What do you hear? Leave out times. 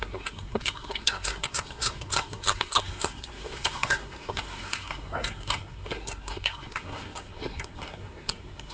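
Close-miked chewing and biting of fried fish eaten by hand: many short crunches and wet mouth clicks.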